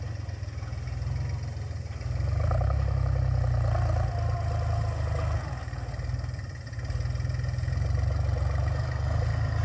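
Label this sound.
tractor engine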